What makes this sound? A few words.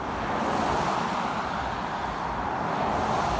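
vehicle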